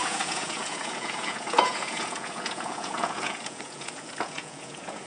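Sizzling of hot sautéed peppers, cilantro and spices in olive oil as they are scraped from a skillet into a pot of chili and stirred in with a wooden spoon, with a few knocks of the spoon; the sizzle fades toward the end.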